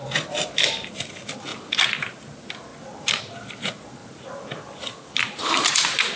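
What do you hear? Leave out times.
Steel chisel chopping and paring into a beech block.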